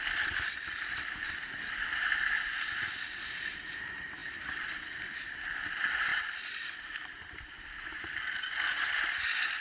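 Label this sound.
skis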